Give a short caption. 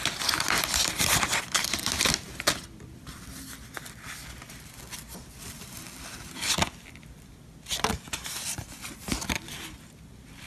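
A 1990 Fleer basketball wax-paper card pack being torn open.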